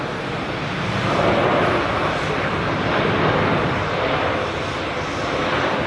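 Jet airliner's engines passing, a dense rushing noise that swells about a second in and stays loud, rising and falling slowly.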